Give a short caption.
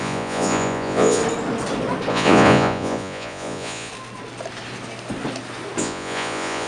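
Vintage 1970s hydraulic elevator.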